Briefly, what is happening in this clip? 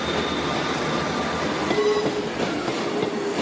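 Passenger trains moving slowly along a platform: a Northern Sprinter diesel unit pulls out and an Avanti West Coast train rolls in. The wheels squeal in a steady high tone through most of it and click over rail joints.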